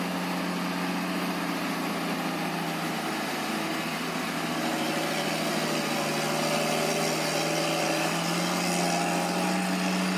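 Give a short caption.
Drone propellers humming at a steady pitch.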